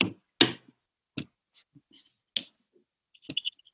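A handful of sharp clicks at irregular spacing, the first two the loudest, then a quick run of small clicks about three and a half seconds in.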